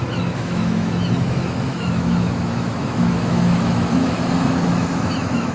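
Surf and wind on a wide tidal beach at low tide, a steady wash of sea noise, with a low steady hum underneath and short high chirps scattered throughout.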